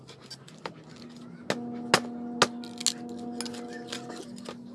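Machete blade chopping into firewood: about six sharp chops at uneven intervals, the loudest near the middle and just before the end. A steady low hum sounds underneath for part of the time.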